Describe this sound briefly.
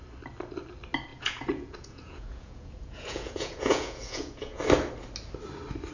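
A person eating Jjapaghetti black-bean-sauce instant noodles up close: slurping in a mouthful of noodles and chewing with wet mouth sounds.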